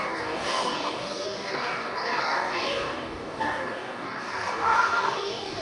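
A group of preschool children singing together, many small voices at once.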